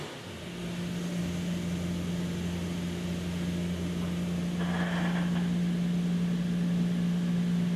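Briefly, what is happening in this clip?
Jeep 4.6-litre stroker straight-six running hard on an engine dyno.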